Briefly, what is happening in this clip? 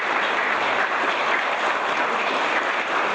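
Audience applauding, many hands clapping at once in a dense, steady stream.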